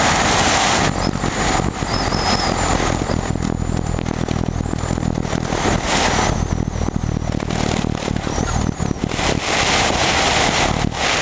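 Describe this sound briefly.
Single-engine light aircraft's propeller engine and rushing airflow on approach, heard from a camera on the tail.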